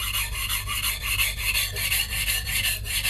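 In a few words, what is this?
knife sharpening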